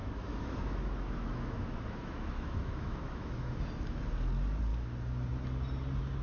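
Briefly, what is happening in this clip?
City street traffic.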